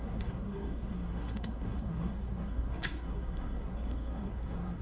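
Small metallic clicks from a CO2 airsoft revolver's grip and cartridge tightening screw being handled, with one sharp click about three seconds in, over a steady low hum.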